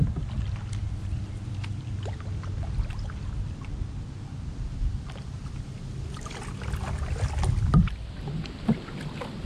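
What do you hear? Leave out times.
Canoe paddling: a paddle dipping and splashing in the river water at irregular intervals, over a steady low rumble.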